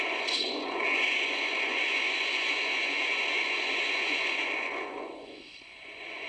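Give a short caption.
Static hiss from the Lowe HF-225 Europa shortwave receiver's speaker as it is tuned across the 31 m band between stations.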